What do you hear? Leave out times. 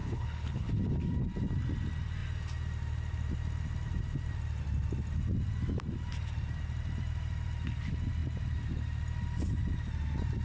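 Motorcycle engine idling steadily, a low even hum.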